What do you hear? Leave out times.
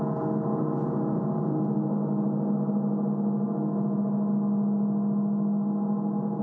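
Large 60-inch symphonic gong sounding continuously: a dense, steady wash of many overlapping tones.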